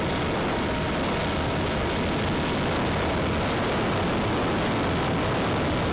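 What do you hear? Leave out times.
Radio-controlled model aircraft's motor and propeller running with a steady whine under loud rushing air noise, heard from a camera riding on the model.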